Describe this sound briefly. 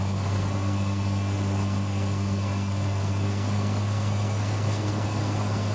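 Small propeller airplane's piston engine droning steadily at an even pitch.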